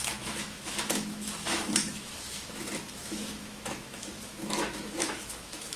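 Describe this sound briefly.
Scissors snipping through crumpled kraft paper, trimming the excess close along the edge of a box, with the stiff paper crinkling between irregular cuts.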